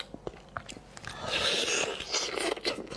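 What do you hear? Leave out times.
Close-miked eating of spicy braised beef bone marrow.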